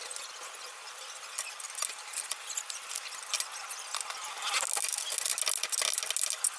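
Large kitchen knife chopping garlic on a plastic cutting board: a few scattered light taps at first, then a fast run of chopping strokes for about three seconds from just past the middle.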